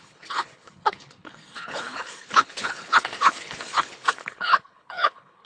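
A person laughing in short, repeated cackles, about two to three a second, with a couple of gliding vocal cries near the end.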